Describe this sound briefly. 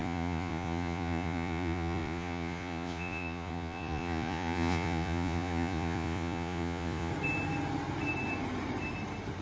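Takeuchi TL10V2 compact track loader's 92 hp Kubota diesel running steadily.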